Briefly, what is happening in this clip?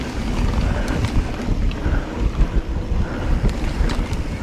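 Giant Trance full-suspension mountain bike rolling along dirt singletrack: a steady rumble of knobby tyres on dirt with frequent small clicks and rattles from bumps. Wind buffets the microphone.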